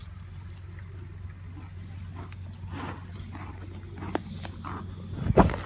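A horse nosing at the microphone, with small rustles and clicks, then a loud puff of breath straight into the microphone near the end.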